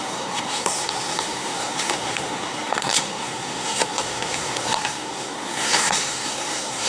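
Scattered sharp clicks, knocks and short rustles as the camera is swung on its mount and a camo compound bow is taken off its hanger by a gloved hand. The loudest knocks come a little past halfway and near the end.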